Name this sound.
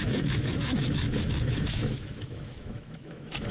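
hand saw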